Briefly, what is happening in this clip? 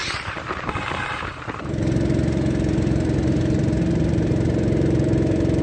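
Wind rushing over the microphone and a Yamaha scooter running along a road.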